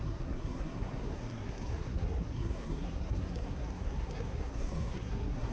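Strong wind buffeting the microphone, a steady heavy rumble, with the wash of sea surf behind it.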